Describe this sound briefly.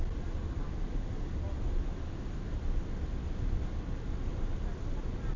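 Inside an R179 subway car in motion between stations: a loud, steady rumble of wheels on rails and running gear, with faint brief squeals now and then.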